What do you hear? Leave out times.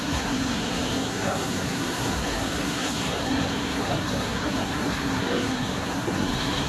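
Heavy construction machinery's diesel engine running steadily with a constant drone, under the chatter of many voices.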